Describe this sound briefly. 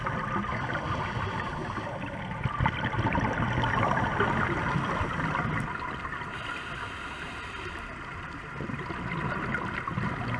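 Underwater sound heard through a diving camera: uneven gurgling and rushing of water and bubbles.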